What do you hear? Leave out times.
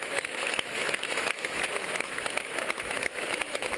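Audience applauding, dense, steady clapping from a full house.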